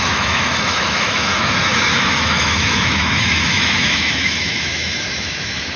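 Freight train's tank cars rolling past at close range: a steady noise of steel wheels on rail, easing slightly near the end.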